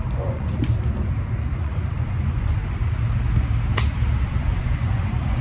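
A golf iron strikes a ball off a range mat: one sharp click about three and a half seconds in. Under it runs a steady low rumble of wind on the microphone, with a few faint clicks about half a second in.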